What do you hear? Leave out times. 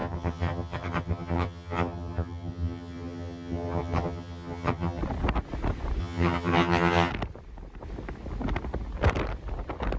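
Storm-force wind buffeting the microphone in irregular heavy gusts, over the rush of breaking waves in a force 9–10 sea.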